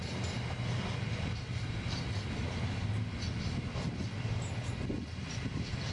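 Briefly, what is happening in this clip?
Freight wagons loaded with steel coils rolling past close by, a loud steady rumble of wheels on the rails.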